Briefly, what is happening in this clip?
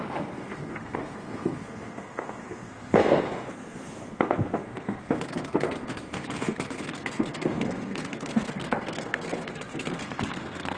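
Consumer fireworks going off.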